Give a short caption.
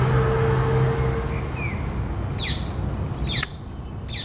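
Rose-ringed parakeet giving about twenty short, shrill calls, singly and in quick runs.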